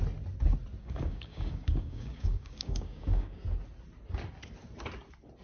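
Footsteps of a person walking: a run of low thuds, about two a second, dying away near the end.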